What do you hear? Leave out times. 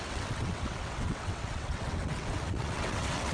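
Sea surf breaking and washing over rocks, with wind buffeting the microphone.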